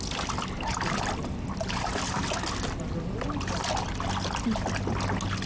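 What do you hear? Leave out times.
Shallow water splashing and sloshing in a plastic paddling pool as a pug puppy walks and paddles through it, in irregular bursts.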